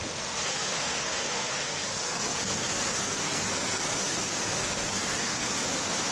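High Force waterfall on the River Tees, a steady rush of falling water that grows a little louder about two and a half seconds in.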